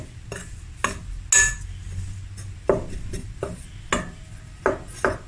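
Flour and spices being mixed by hand in a glass mixing bowl: irregular knocks and clinks against the glass, about ten in all, the loudest a sharp ringing clink about one and a half seconds in.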